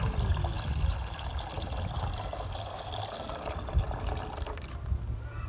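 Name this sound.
pouring liquid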